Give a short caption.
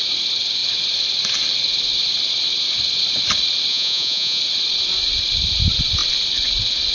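Steady, shrill, unbroken chorus of insects, crickets by the sound.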